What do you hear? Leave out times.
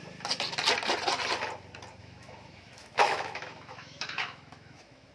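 Plastic toy trucks and glass marbles being handled on a wooden floor: scattered clicks, knocks and short rattles, with a few sharper knocks.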